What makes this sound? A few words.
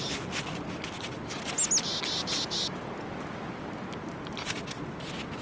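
coyote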